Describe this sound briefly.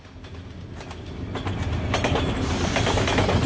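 Elevated train running along a steel viaduct.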